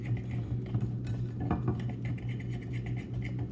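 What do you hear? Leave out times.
Whisk beating batter in a bowl: a steady run of quick, irregular clinks and taps as the whisk strikes the bowl, over a steady low hum.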